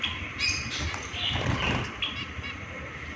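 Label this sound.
finch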